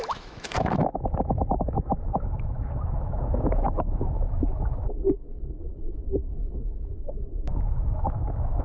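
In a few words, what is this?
underwater water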